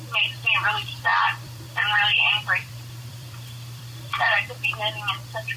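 A person talking in short phrases with the thin, narrow sound of a telephone line, over a steady low hum.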